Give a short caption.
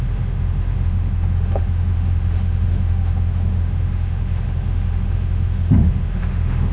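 Off-road vehicle's engine running at low speed with a steady low drone as it crawls over a rocky dirt trail.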